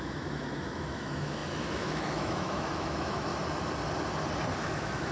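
Atwood RV furnace blower motor running steadily with a low hum, growing louder and fuller about one and a half seconds in. The furnace is cycling through repeated ignition tries on its way to a lockout.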